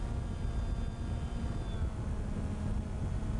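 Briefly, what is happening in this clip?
FPV quadcopter's electric motors and propellers whining steadily in flight.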